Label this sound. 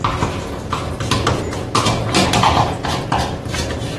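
plastic tub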